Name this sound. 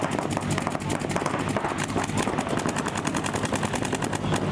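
paintball gun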